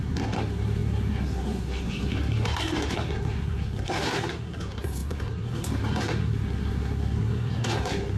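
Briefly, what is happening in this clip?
Hitachi EX30 mini excavator's diesel engine running steadily while it digs, with frequent irregular sharp metallic clanks and knocks from the bucket and its linkage striking dirt and stones.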